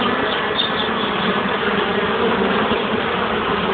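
Honeybees buzzing: a steady hum of many bees from a colony that is expected to swarm.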